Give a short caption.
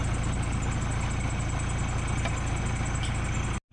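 Engine of a loaded logging truck running steadily with its rear wheels stuck in a dug-out rut.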